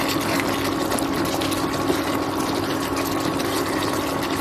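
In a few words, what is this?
cooking pan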